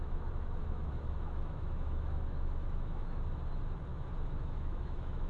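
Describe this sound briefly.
Steady in-cab driving noise of a road vehicle on a rain-wet highway: a low engine drone with tyre noise.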